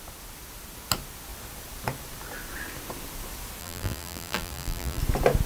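Small clicks and taps from a lens spanner wrench being lined up and handled, a handful of separate sharp clicks about a second apart. Near the end comes a quick run of soft knocks as the camera's lens and shutter assembly is handled.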